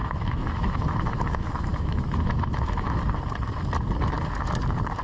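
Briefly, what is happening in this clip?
Wind buffeting the microphone over the steady crunch of a mountain bike's tyres rolling on a loose gravel singletrack.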